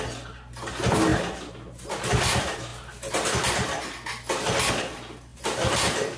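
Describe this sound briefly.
Recoil pull-starter of a 1968 Toro Snow Hound 20 snowblower engine being yanked repeatedly, choked and at full throttle.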